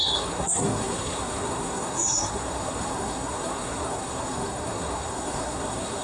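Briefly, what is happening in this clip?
Small birds calling: scattered thin, high chirps and two bursts of rapid twittering over a steady outdoor hiss.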